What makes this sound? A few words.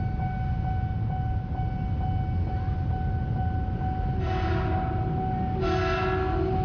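electric train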